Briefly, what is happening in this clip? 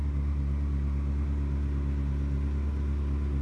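Ferrari 360 Modena's 3.6-litre V8 engine idling steadily.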